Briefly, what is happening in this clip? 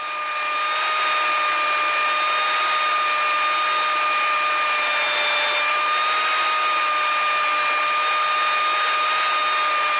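Engine and propeller drone of a single-engine light aircraft heard inside the cabin, steady.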